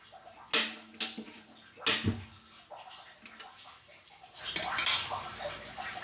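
A few sharp metal clanks, then cooking oil poured from a plastic jug into a metal wok, a steady splashing pour that starts about four and a half seconds in.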